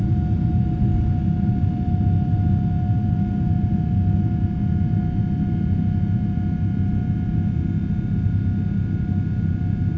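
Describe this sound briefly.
Boeing 777-300ER's GE90-115B turbofan engines at takeoff thrust, heard from inside the cabin over the wing as the jet lifts off and climbs. It is a loud, steady low roar with thin, steady whining tones above it.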